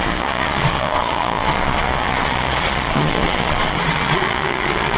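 Ice hockey rink ambience during play: a steady wash of skating and arena noise, with a couple of sharp knocks about half a second and a second in, and faint distant shouts.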